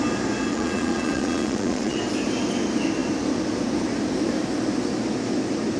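Articulated resort tram running steadily as it rolls slowly along the station platform, a constant low hum and rumble. Faint short repeating high tones sound over it during the first couple of seconds.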